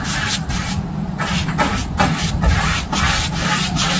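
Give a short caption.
Paintbrush strokes brushing stain onto wooden boards.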